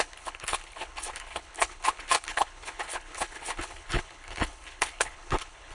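A deck of tarot cards being shuffled by hand: a run of quick, irregular card clicks and snaps, several a second, with two sharper snaps about four and a half seconds in.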